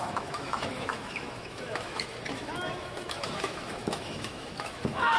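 Badminton rally: rackets striking the shuttlecock with sharp clicks, and shoes squeaking and stepping on the court mat, scattered irregularly through.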